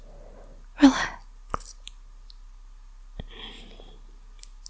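A woman breathing softly close to the microphone, with a breathy sigh about a second in and a few small mouth clicks.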